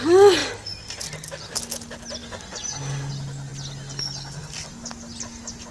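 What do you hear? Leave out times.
Dog panting while walking on a metal chain leash, with the chain clinking and footsteps in flip-flops on concrete.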